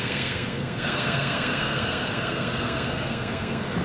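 A person breathing slowly through the nose: one soft breath fades out just before a second in, and the next, a little louder, begins about a second in and fades away over the following two seconds, over a steady low room hum.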